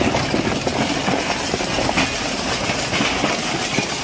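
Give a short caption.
Twin-shaft shredder's toothed cutters crushing and tearing a metal-framed plastic sign panel: a dense run of cracking and crunching plastic over the machine's grinding.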